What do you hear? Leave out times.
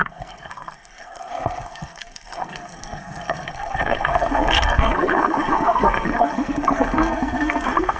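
Underwater sound picked up by a GoPro.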